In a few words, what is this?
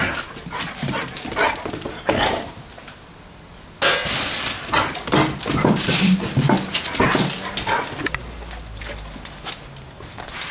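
dog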